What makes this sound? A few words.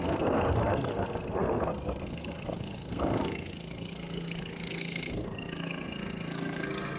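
boat engine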